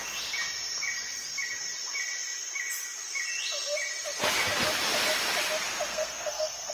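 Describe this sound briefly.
Birds chirping and calling: runs of quick short chirps and falling calls, with a fast series of lower pulsed notes.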